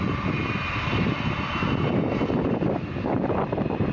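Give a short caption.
Boeing 787 Dreamliner's twin jet engines at takeoff thrust during the takeoff roll, heard from behind: a deep, crackling rumble with a steady high whine above it.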